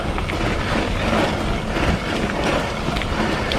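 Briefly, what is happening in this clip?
Mountain bike rolling over a dirt trail: steady wind rumble on the microphone and tyre noise, with scattered sharp clicks and rattles from the bike.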